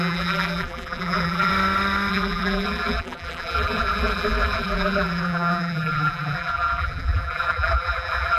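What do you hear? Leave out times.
ROK 125cc two-stroke kart engine at racing speed.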